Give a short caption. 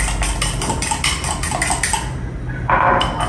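Fork beating eggs in a bowl.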